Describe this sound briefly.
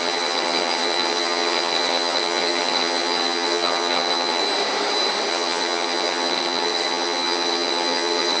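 Textile finishing machinery running steadily: a loud, even roar of motors and air with a constant high whine over it.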